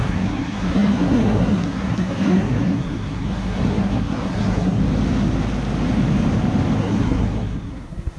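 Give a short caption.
Motorboat under way at speed: a steady engine drone mixed with water rushing and splashing in the wake and wind buffeting the microphone.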